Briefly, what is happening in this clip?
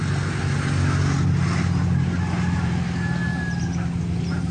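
Ducks quacking here and there over a steady low hum.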